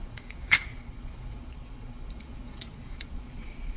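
Small scattered clicks of a plastic hook and rubber bands against the plastic pegs of a Rainbow Loom as bands are hooked over, with one sharper click under a second in.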